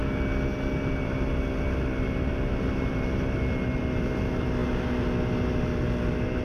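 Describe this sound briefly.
1952 BSA Bantam's two-stroke single-cylinder engine running at a steady cruising speed, with the rush of headwind over the handlebar-mounted microphone.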